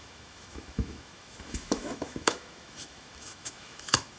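Tarot cards being handled on a cloth-covered table: soft sliding rustles of card on card, a soft thump about a second in, and a few sharp clicks of card edges, the loudest a little after four seconds.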